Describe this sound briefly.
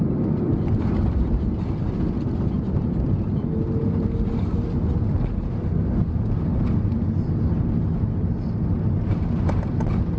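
Cabin noise of an Airbus A330-300 on its landing rollout: a loud, steady rumble from the engines and the wheels on the runway, with the thrust reversers deployed as it slows.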